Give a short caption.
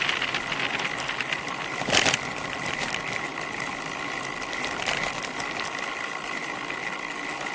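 Bicycle rolling downhill, with tyre and wind noise, rattling and ticking from the bike itself, heard through a camera mounted on the frame.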